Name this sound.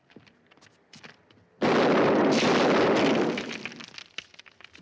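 shotgun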